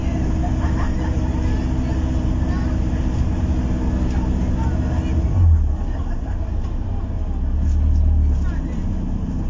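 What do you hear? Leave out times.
Cabin of an Alexander Dennis Enviro400 MMC hybrid double-decker bus with BAE Systems drive, moving through traffic: a continuous low rumble of drivetrain and road.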